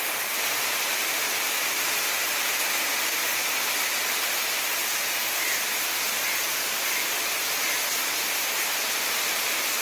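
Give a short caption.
Heavy rain falling steadily.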